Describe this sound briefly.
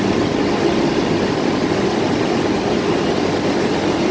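Steady drone of construction machinery running across a large building site, an even hum with a hiss of noise over it and no distinct events.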